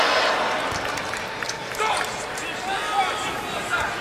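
Basketball arena crowd noise during a free throw: a low murmur with scattered voices and a dull knock about a second in.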